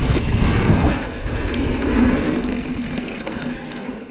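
Mountain bike rolling fast over a sandy dirt trail: tyre rumble, rattling of the bike and wind buffeting the camera microphone, with a steady hum joining about one and a half seconds in. The sound fades out just before the end.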